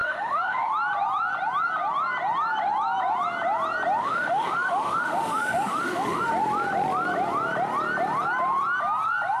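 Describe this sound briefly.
Several emergency-vehicle sirens sounding at once, overlapping. Slow rising-and-falling wails mix with fast yelping sweeps.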